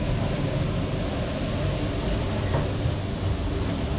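Steady low rumble with a hiss over it from gas burners under woks of oil deep-frying whole chickens, with one light knock about two and a half seconds in.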